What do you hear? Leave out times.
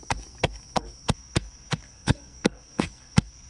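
Wooden pestle pounding garlic cloves and red chilies in a wooden mortar.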